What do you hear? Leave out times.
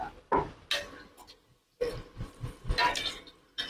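Metal cooking utensils clattering and knocking against pans and trays at a martabak stall, in three short spells of sharp clicks and clanks with dead silence before and after.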